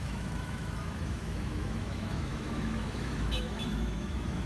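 Steady low rumble of road traffic and motorbikes, with a couple of short light clicks about three and a half seconds in.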